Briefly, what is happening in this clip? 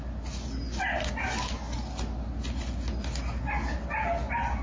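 Paper being folded and creased by hand, giving soft crinkles and sharp little clicks.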